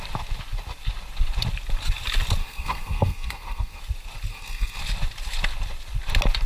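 Mountain bike clattering over roots and rocks on a dirt trail: an irregular stream of knocks and rattles from the bike with a steady low rumble, and one hard knock near the end.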